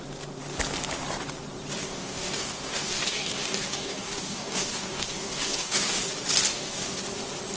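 A swarm of giant honeybees (Apis dorsata) buzzing in a steady hum: the colony is stirred up as its comb is cut open for honey. Brief rustles of leaves and branches come now and then over the hum.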